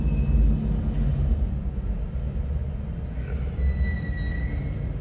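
Diesel engine of a 1997 Freightliner FLD120 semi truck idling steadily, heard from inside the cab, with a faint high squeal about three to four seconds in.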